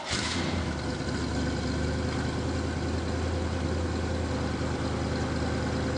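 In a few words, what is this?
car engine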